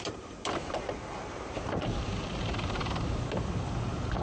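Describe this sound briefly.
Power panoramic roof panel moving.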